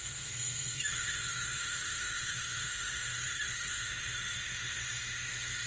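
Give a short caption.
Compressed shop air hissing steadily through a venturi vacuum coolant-refill tool, pulling a vacuum on the engine's drained cooling system before refilling.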